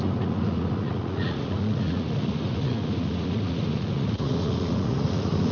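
Steady road and engine noise inside a moving car's cabin, driving in heavy rain on a wet road: an even low rumble with a hiss above it. A faint steady hum joins about four seconds in.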